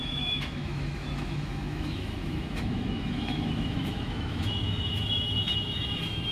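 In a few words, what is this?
traffic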